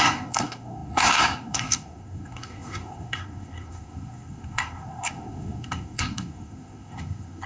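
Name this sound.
labeling gun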